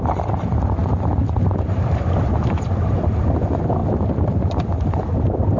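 Heavy wind noise on the microphone while sailing a dinghy in strong wind: a steady low rumble, mixed with water rushing past the boat.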